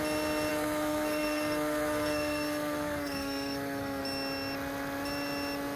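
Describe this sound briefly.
Comet FPV flying wing's motor and propeller, heard through the onboard camera, running as a steady pitched hum.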